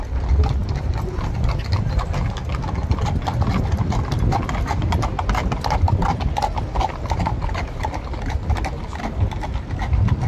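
Hooves of horses pulling a carriage clip-clopping along the street, a quick run of hoof strikes that is loudest about halfway through.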